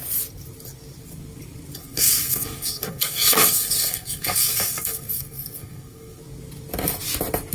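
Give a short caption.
Paper handling: a planner sticker and loose planner pages rustling and sliding on a desk as they are lifted, repositioned and pressed flat by hand.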